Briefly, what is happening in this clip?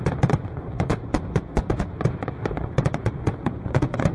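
Fireworks display.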